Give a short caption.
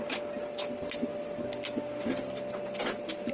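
Cauliflower being cut and broken into florets on a ceramic plate.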